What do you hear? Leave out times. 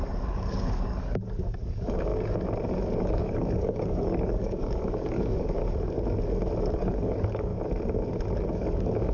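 Steady rumble of wind on the microphone and tyres rolling over rough ground while a cyclocross bike is ridden at race pace.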